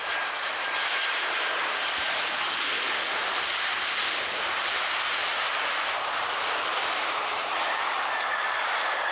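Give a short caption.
Boeing 737 airliner's jet engines: a loud, steady rush with a faint high whine as it lands and rolls out.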